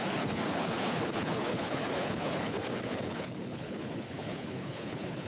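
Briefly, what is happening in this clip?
Sea surf breaking and washing on a beach, a steady rushing with wind buffeting the microphone.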